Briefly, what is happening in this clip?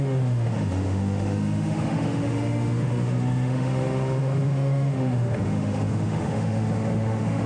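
Honda Monkey 125's single-cylinder four-stroke engine with a free-flow aftermarket exhaust, pulling under throttle while riding.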